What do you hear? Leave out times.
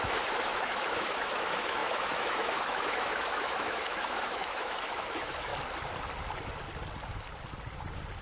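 Steady rushing, splashing water, as of pool water features pouring into the pool.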